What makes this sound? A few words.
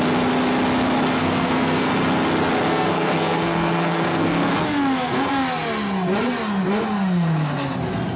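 car engine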